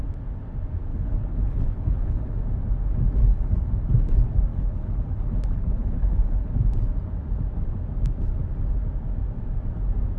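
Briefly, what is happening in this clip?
Car cabin noise while driving.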